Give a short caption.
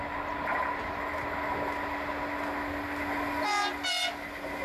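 A CAF-built Class 601 dual-mode freight locomotive approaching and passing.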